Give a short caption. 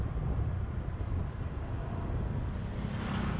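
Road noise from a vehicle driving through town traffic: a steady low rumble with wind buffeting the microphone, and other vehicles passing now and then.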